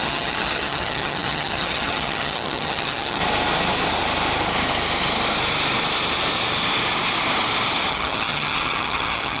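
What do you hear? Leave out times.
Airbus Helicopters EC135 P2 air-ambulance helicopter running on the ground after landing, its twin turboshaft engines and main rotor still turning. A steady turbine whine over the rush of the rotor.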